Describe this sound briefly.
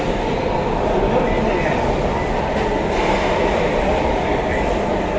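Steady din of a busy mess hall: a constant rumbling hum with indistinct chatter underneath.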